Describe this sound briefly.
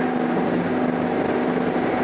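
Plastic film grinder running steadily as waste film is fed into it, with the blower that carries the ground film to the recycling plant. Together they make a loud, unbroken industrial drone with a steady hum in it.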